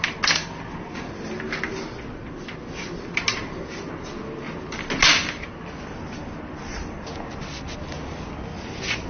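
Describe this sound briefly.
Clicks of a small latch on an aluminium-framed door being worked by hand.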